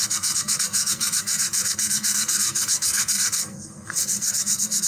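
Hand sanding of a paper-skinned balsa rocket fin's edge with a folded sheet of 220-grit sandpaper. It is quick back-and-forth rubbing at about seven strokes a second, with a short pause a little before four seconds in. The sanding feathers the glue-hardened paper skin into the wood to round and smooth the leading edge.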